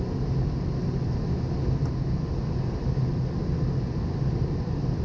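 Steady rumble of airflow and engine noise on the flight deck of a Boeing 777, heaviest in the low end, with a constant hum underneath.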